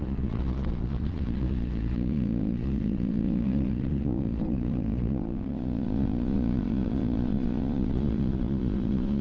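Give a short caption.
KTM 790 Adventure R's 799 cc parallel-twin engine under way on a dirt trail, its pitch rising and falling over and over as the throttle opens and closes and the gears change.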